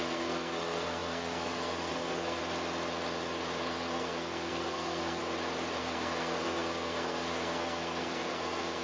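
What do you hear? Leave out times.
Cessna light aircraft's engine and propeller heard inside the cabin, a steady drone at constant power with no change in pitch.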